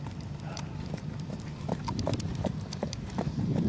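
A horse's hooves on a sand-and-gravel path, led at a walk and then at a trot. From about halfway through, the hoofbeats become sharp, loud clip-clops at about four a second.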